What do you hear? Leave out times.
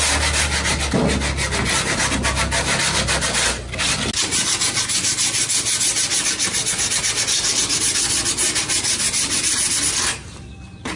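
Steady abrasive rubbing, as of sanding or scrubbing a surface.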